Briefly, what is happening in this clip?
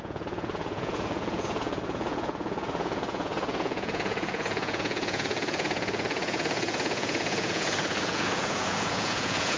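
Marine One, a Sikorsky VH-3D Sea King helicopter, running loud and close.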